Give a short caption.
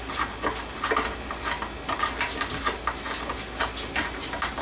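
Scattered light clicks and taps of a screwdriver and hands working the plastic control panel on the top edge of a dishwasher door, with a few sharper clicks among them.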